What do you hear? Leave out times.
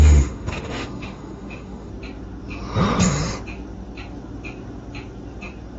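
Sleeping dog snoring.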